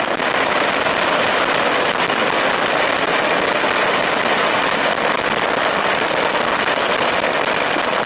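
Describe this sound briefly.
Micky Fireworks 10,000-cracker garland (ladi) exploding in one unbroken rapid string of bangs that merge into a continuous loud crackle.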